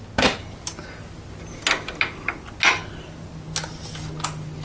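Metal hand tools, wrenches and sockets, clinking and knocking as they are picked up and handled on a concrete floor: a handful of separate sharp clicks, the loudest almost three seconds in.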